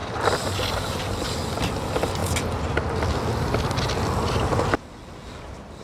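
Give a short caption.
BMX bike tyres rolling over brick and concrete pavement, a steady rumble full of rattles and clicks from the bike.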